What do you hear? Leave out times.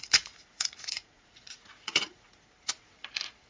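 Small printed circuit boards snapped apart by hand at their breakaway tabs: about eight separate sharp clicks and snaps, spread irregularly, with pieces set down on a wooden tabletop.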